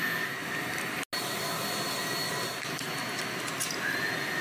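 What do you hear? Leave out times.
A steady whirring noise with a faint high whine and a few light ticks.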